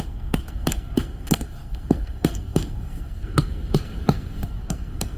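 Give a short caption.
Hammer blows on wooden fence posts.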